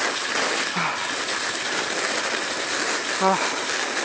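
Steady rushing hiss of a sled speeding downhill over packed snow at about 30 km/h, the runners sliding continuously.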